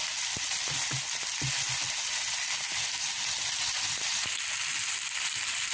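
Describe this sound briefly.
Spine gourd pieces frying in hot oil in a kadai: a steady sizzling hiss with a few faint clicks.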